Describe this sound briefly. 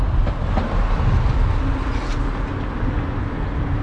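Street traffic heard from a moving bicycle: a steady low rumble of wind and road noise.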